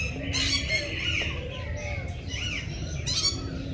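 Captive birds squawking: four or five short, harsh, high-pitched calls in quick succession.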